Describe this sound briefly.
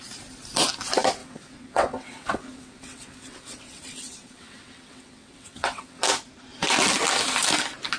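Handling noise from a plastic Play-Doh tub and the dough: sharp plastic knocks and clicks as the lid is pressed back on and the tub is set down.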